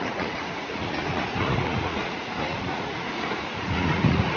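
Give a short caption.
Waterfall.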